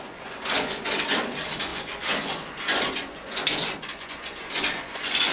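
Meccano ball machine running: metal gears, ratchets and ball lifts clicking and clattering as balls roll and drop along metal tracks, in uneven surges about every half to one second.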